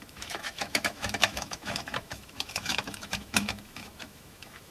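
Irregular clicks and light knocks of a circuit board being pressed back into a metal viewfinder chassis and its connectors pushed home, thinning out near the end.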